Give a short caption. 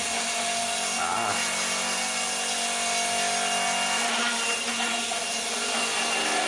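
The spinning gyroscopes of a homemade gyroscopic inertial thruster, a steady electric-motor whine of several tones over a hiss.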